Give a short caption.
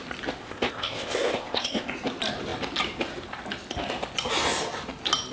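Chopsticks clicking against porcelain rice bowls, with close-up eating sounds.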